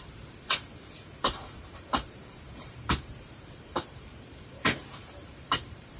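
Hoe chopping into garden soil: short dull strikes at an uneven pace, roughly one every three-quarters of a second, breaking the soil into small clumps. A steady high insect drone runs underneath.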